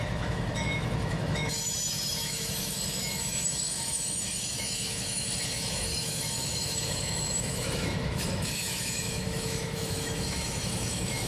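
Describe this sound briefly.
CN freight train of auto-rack cars approaching and passing close by, growing louder.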